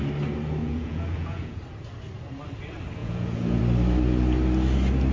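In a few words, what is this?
engine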